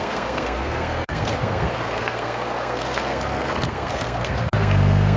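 Shallow river water running over stones, with light splashing and trickling as hands wash raw chicken in a woven basket in the water. A low steady hum comes in near the end.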